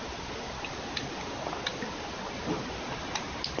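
A few short, sharp clicks on a laptop, stepping through photos in a picture viewer, over near silence: one about a second in, another near two seconds, and a quick run of three near the end.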